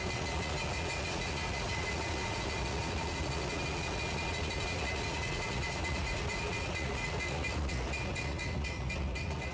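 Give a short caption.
Dhol-tasha troupe playing: many large dhol barrel drums and small tasha drums beating a fast, dense rhythm with brass cymbals ringing over it. The drumming is so loud it overloads the recording and sounds distorted.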